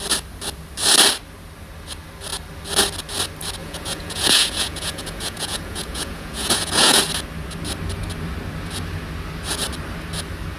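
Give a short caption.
Spirit-box style audio played through an ANC-Mini noise-reduction unit.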